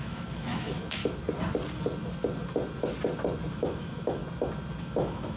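Dry-erase marker writing on a whiteboard: a quick run of short, separate strokes as a short phrase and an arrow are written, over a faint steady room hum.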